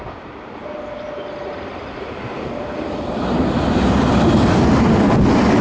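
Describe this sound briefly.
Nankai 50000 series Rapi:t electric train running through the station platform at speed.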